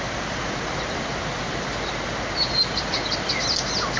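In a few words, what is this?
bird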